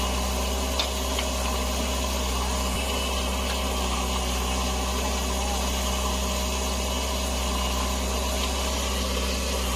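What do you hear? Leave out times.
Diesel engines of a JCB backhoe loader and an Eicher tractor running steadily as the backhoe loads soil into the tractor's trolley.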